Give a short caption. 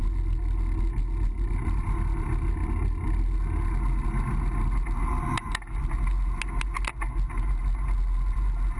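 Steady rumble of a bicycle ride picked up by a GoPro: wind on the microphone and road noise.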